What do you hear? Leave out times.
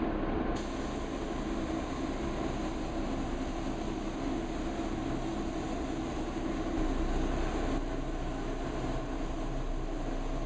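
Steady rushing air noise in a paint spray booth, from the booth's airflow and the air-fed spray gun.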